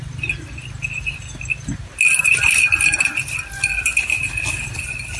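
Metallic jingling and clinking that starts suddenly about two seconds in and goes on as a dense run of quick clicks over a steady high tone.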